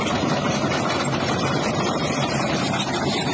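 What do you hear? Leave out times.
Kobelco SK210 20-ton tracked excavator's diesel engine running steadily as the machine works its boom and loaded bucket, a loud, even, unbroken sound.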